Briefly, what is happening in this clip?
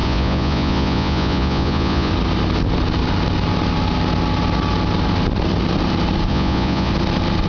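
Twin Volvo Penta KAD43P-A marine diesel engines pulling hard as the boat accelerates for a hole shot.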